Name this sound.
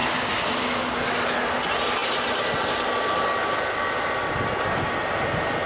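train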